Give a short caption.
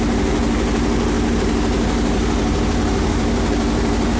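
A sand washing plant running steadily: a heavy machine hum with several steady tones over a constant rushing hiss, from the vibration motors shaking the sand dewatering screen.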